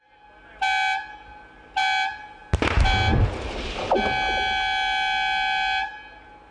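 Blasting warning horn sounding three short toots and then one long toot of about two and a half seconds. A sharp crack with a low rumble comes about three seconds in, from the rock blast.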